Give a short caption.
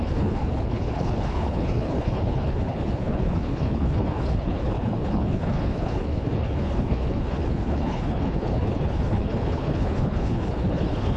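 Steady low rumble of road and wind noise from a car cruising at speed, with no change in level throughout.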